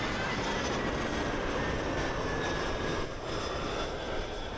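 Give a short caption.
Airbus A321-200 airliner's jet engines on final approach with its landing gear down: a loud, steady rushing noise with a faint high whine that slowly slides down in pitch.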